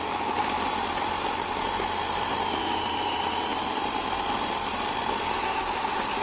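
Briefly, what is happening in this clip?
Portland 14-inch, 9-amp corded electric chainsaw running under load as its chain cuts through an overhead tree branch.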